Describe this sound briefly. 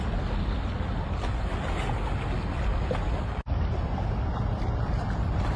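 Calm sea water lapping and splashing gently against shoreline rocks, with a steady low rumble of wind on the microphone.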